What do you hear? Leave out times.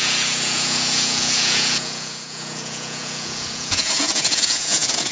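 Compressed air blasting from an IPA Air Comb multi-port 90° blow gun into an air-conditioner condenser coil, a loud hiss.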